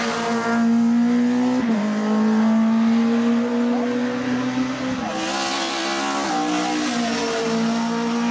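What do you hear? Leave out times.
Racing car engines at full throttle, revving up and dropping back through gear changes, several cars in turn with the sound cutting abruptly from one to the next.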